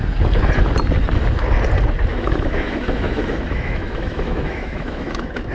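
Downhill mountain bike running fast over a loose dirt trail: tyres crunching on dirt, with wind rumbling on the camera microphone and a few sharp knocks from bumps.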